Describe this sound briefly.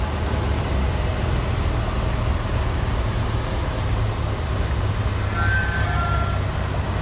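Cessna 182D's Continental O-470 six-cylinder engine running at low power on final approach, heard from inside the cockpit.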